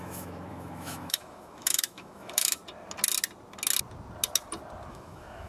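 Socket ratchet clicking in four short bursts, then a few single clicks, as a rear brake caliper bolt is wound in and tightened. A low steady hum stops about a second in.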